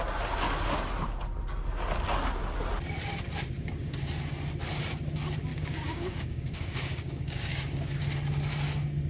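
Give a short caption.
Wet concrete being raked and screeded: a concrete rake and a straightedge dragging and scraping across the fresh slab in repeated strokes.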